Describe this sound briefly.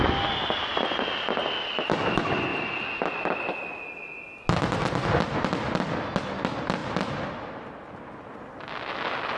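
Starmine fireworks going off.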